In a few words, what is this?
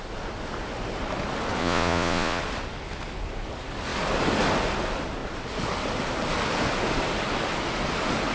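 ocean waves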